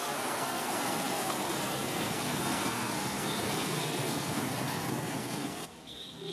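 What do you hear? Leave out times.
Outdoor city ambience.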